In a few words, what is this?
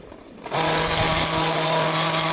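hedge trimmer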